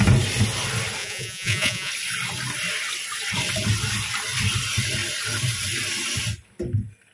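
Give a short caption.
Kitchen tap running onto celery and a carrot in a plastic colander in a stainless steel sink while hands rub them clean.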